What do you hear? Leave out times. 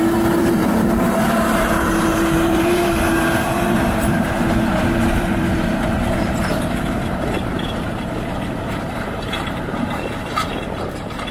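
AGCO White 6215 tractor's diesel engine running steadily under load as it pulls a John Deere 714 Mulch-Tiller chisel plow. The engine is loud as the tractor passes close and fades as it moves away.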